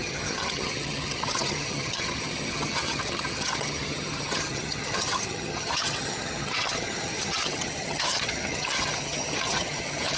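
Footsteps crunching on loose, flat shale-like stones of a drained lakebed, at a steady walking pace of about one and a half steps a second.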